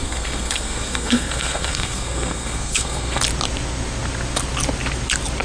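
Close-miked eating of budae-jjigae (Korean army stew): chewing and mouth sounds, with a few short sharp clicks scattered through.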